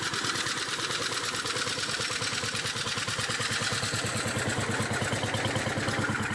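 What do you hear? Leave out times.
Single-cylinder two-stroke hot-bulb engine of an Ursus C-45 tractor idling with a steady, even beat.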